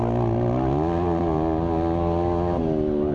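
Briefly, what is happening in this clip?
Mini motocross bike's engine running hard under throttle, heard up close from on board, its pitch rising and falling as the rider works the throttle through the track.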